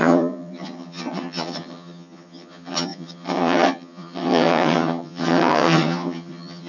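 Metal computer parts being handled and pried apart: a sharp clank that rings briefly at the start, a few light clicks, then three rasping noisy bursts of under a second each.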